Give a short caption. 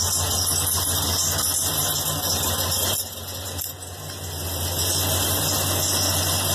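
1963 Mercury Marauder's 390 V8 with a four-barrel carburettor and fender-well headers, idling with a steady, lumpy beat.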